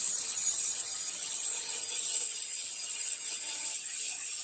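Electric angle grinder with a thin abrasive cut-off disc cutting through chainsaw bar steel: a steady, loud, high-pitched grinding whine.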